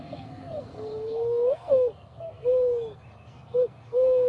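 Hand-call whistle, a man blowing into cupped hands to imitate a dove's coo: about five low hoots, the first ones sliding up then dropping, the last one long and steady. Faint high bird chirps sound behind.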